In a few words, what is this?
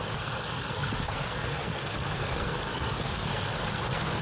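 waterfall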